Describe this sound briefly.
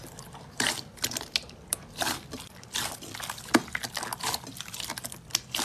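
Hands pressing and squishing pink crunchy slime studded with small beads: a dense, irregular run of crackles, pops and squelches.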